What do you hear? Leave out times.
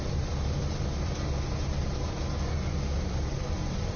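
Cabin sound of a 2018 Gillig Low Floor 29 ft CNG transit bus running: a steady low engine and road rumble.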